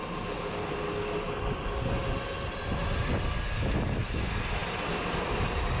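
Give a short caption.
Four-wheel drive's engine working hard as the vehicle tries to climb out of soft, powdery sand.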